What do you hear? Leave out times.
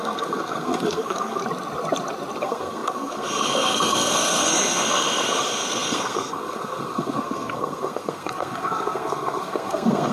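Scuba breathing recorded underwater: a steady rush of water and bubble noise.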